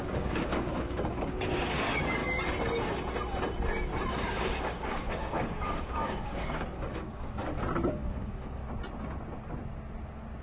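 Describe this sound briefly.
Excavator working a hydraulic rock breaker: the engine runs with a steady whine, broken by irregular heavy metallic knocks.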